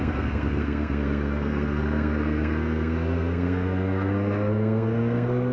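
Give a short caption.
Suzuki GSX-R sportbike's inline-four engine at highway speed.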